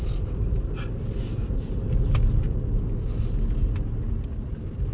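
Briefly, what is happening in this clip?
Low tyre and road rumble inside the cabin of a Tesla electric car driving itself on city streets and slowing down, with a few faint clicks.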